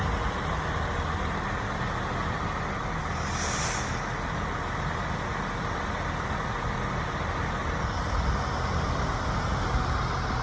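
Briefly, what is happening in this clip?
A fire engine's diesel engine running steadily.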